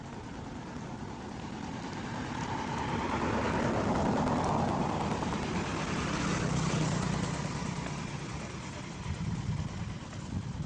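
A motor vehicle passing by: its engine and road noise swell to a peak about three and a half to seven and a half seconds in, then fade off.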